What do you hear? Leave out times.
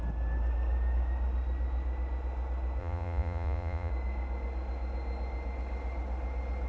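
SNCF CC 72000-class diesel-electric locomotive running slowly past.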